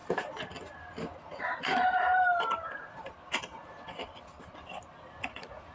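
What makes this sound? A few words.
rooster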